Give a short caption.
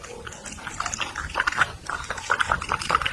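A kitten licking at a glass with its tongue.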